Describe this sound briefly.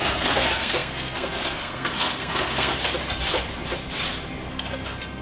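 A stopped bus rattling and clattering hard throughout: its body, seats and fittings knock irregularly over a low rumble, as the bus is shaken by an earthquake.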